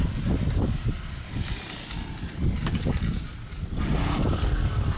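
Uneven low rumble of camera handling and wind on the microphone while climbing aboard a boat on its trailer, with a few sharp knocks about three seconds in as hands and feet meet the hull.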